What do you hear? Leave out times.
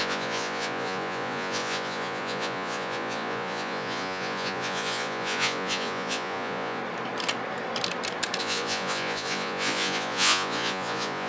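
Hard plastic parts of a Robots in Disguise Optimus Prime transforming toy clicking and rattling irregularly as they are handled and worked into place, over a steady hiss.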